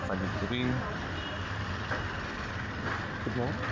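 Street traffic noise running steadily, with short bits of people's voices nearby in the first second and again near the end.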